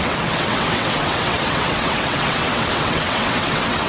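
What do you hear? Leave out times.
Steady rush of water falling over a mountain waterfall.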